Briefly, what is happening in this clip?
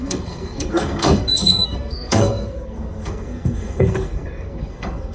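Stainless steel kennel's wire cage door being unlatched and swung open: scattered metal clicks, knocks and rattles.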